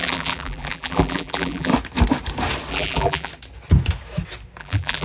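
Clear plastic bag crinkling irregularly as a bagged popcorn bucket is handled and lifted out of a cardboard box, with a single thump about four seconds in.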